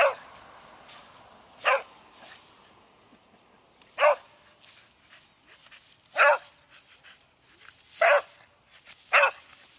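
A dog barking: about eight single short barks, spaced one to two seconds apart.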